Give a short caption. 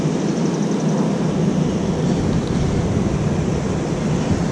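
Rough sea surf washing over rocks, with wind buffeting the microphone.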